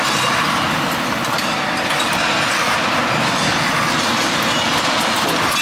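Steady mechanical din of an automated brake-shoe welding line with a copper wheel electrode and robotic loader running, with light clicks scattered through it.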